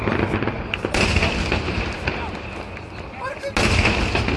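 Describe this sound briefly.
Aerial display fireworks in a closing barrage.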